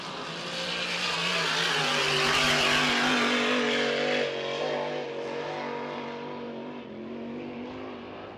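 Grand Prix class racing hydroplane's engine running hard at speed, with a rushing hiss of spray. It swells to its loudest about three seconds in, then fades as the boat moves away.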